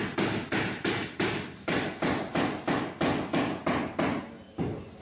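Steady tapping on a large ceramic floor tile with a mallet, about three taps a second with a short pause near the end, bedding the tile into its mortar to bring it level with the floor.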